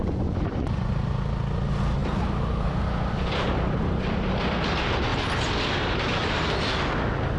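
Bajaj V15's 150cc single-cylinder engine running steadily while the motorcycle is under way. From about three and a half seconds in, a louder rushing noise joins as the tyres run across a steel truss bridge deck, fading again near the end.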